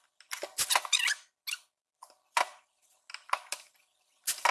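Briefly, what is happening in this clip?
Scattered sharp clicks and light taps, irregularly spaced, from a small iron being moved, lifted and set down on its heel on a pressing board while a folded fabric strap is handled.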